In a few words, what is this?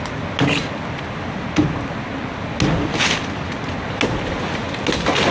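knocking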